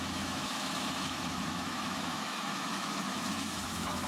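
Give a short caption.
CAT 330C excavator's diesel engine running steadily under hydraulic load as the boom and bucket swing.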